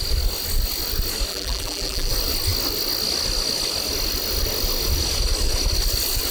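A steady, high, unbroken insect chorus, such as field crickets singing, over gusty wind rumbling on the microphone.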